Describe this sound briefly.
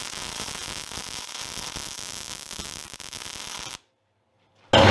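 MIG welder arc crackling and hissing steadily as a continuous bead is laid on steel plate.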